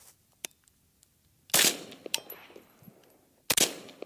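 Two AR-style carbine shots about two seconds apart, each trailing off in an echo, with a faint short knock following each shot.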